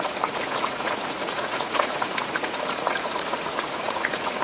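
A pot of thick catfish curry sauce bubbling steadily, with many small irregular pops.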